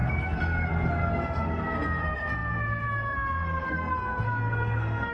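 Fire engine siren wailing: the pitch climbs quickly at the start, then falls slowly and steadily for several seconds as the siren winds down.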